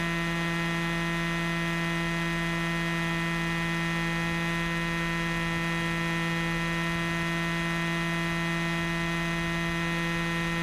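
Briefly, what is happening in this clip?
Airstar Mongoose RC helicopter in flight, heard from a camera mounted on its nose: a loud, steady drone of the motor and rotors with a high whine, holding one even pitch throughout.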